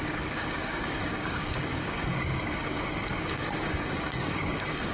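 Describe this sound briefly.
Shredded kataifi dough being pressed and levelled in a ceramic tart dish by hand and with a plastic spatula: soft rustling with scattered light clicks and taps at irregular moments. A steady low hum runs underneath.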